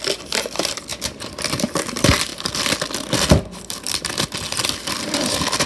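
Plastic shrink wrap being torn and pulled off a cardboard box, crinkling and crackling throughout, with two louder knocks about two and three seconds in as the box is handled.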